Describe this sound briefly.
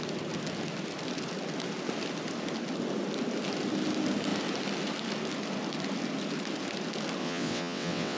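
Snowstorm: a steady hiss with a dense, fine, irregular patter of falling snow.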